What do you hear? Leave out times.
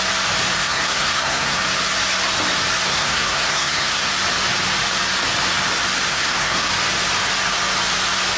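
Fully automatic ring-type spring clothespin assembling machine running with its vibratory bowl feeders: a steady, dense hissing and rattling machine noise with a low hum, even throughout.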